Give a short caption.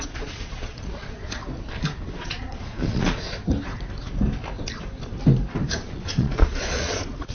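Close-miked eating sounds: wet chewing and lip smacks, with irregular sharp clicks and smacks, and squelching as rice and curry gravy are mixed and scooped by hand.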